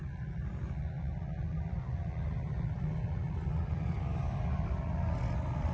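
Sand rail's engine running as it drives over the dunes, a steady low rumble heard from on board, getting a little louder about three and a half seconds in.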